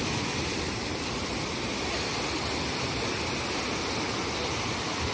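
Sea surf breaking and washing in over a rocky shore: a steady rushing noise, heaviest in the low range.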